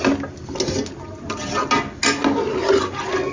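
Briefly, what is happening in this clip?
Metal spatula stirring chicken korma in an aluminium pot, knocking and scraping against the pot's sides and bottom in irregular clicks.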